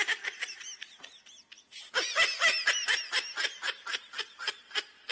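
A person laughing hard in rapid, high-pitched bursts that start suddenly, with a louder stretch from about one and a half seconds in.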